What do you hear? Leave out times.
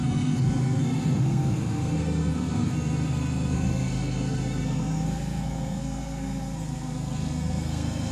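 Small Kawasaki engine of a home-made wheel loader running steadily as the machine drives and pushes snow. Its note sags and recovers now and then with the changing load.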